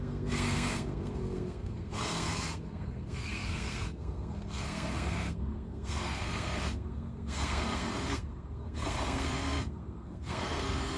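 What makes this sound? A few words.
breathing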